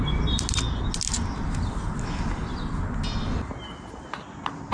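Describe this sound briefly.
Scattered small clicks and scrapes of hands working a utility knife and electrical cable at a plastic junction box, with birds chirping faintly in the background.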